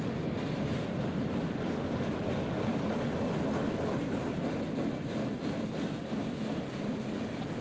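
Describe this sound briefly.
Mixed freight train rolling past at a steady speed: tank cars, covered hoppers and boxcars, their steel wheels running over the rails and clattering over the joints.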